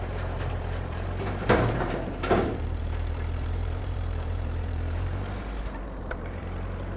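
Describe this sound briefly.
1948 Ford 8N tractor's four-cylinder flathead engine running steadily while the Woods M5 rotary cutter on its PTO chops into thick brush.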